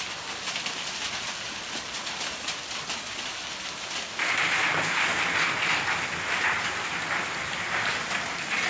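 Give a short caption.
Heavy hail mixed with rain falling, a dense patter of countless small ice and water impacts.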